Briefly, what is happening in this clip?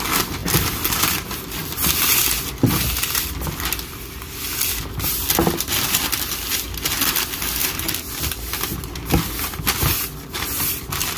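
Parchment paper crinkling and rustling under hands that pat and press almond-flour pizza dough flat, in irregular scattered crackles.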